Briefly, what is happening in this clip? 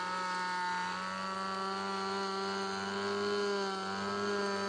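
Electric hand planer motor running steadily as boards are planed.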